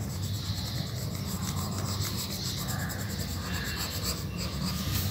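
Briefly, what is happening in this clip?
Pencil scratching and shading on drawing paper, faint and continuous.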